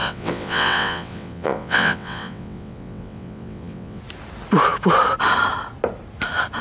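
A woman's short, uneven gasps and breaths, several of them catching briefly in the voice, as she takes in upsetting news.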